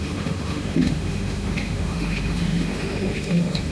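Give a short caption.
Aquarium filter running: water trickling and dripping over a low hum that swells in places, with scattered faint ticks.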